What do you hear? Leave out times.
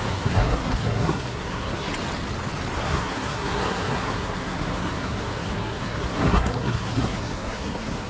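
Sea swell washing and foaming against a rock ledge, mixed with wind rumbling on the microphone.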